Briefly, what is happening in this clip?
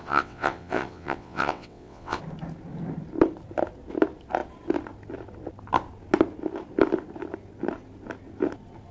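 Pieces of clay pipe being bitten and chewed right at a clip-on microphone.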